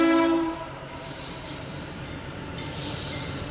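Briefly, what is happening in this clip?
A Norfolk Southern intermodal freight train approaching and passing. There are two blasts of the locomotive's horn.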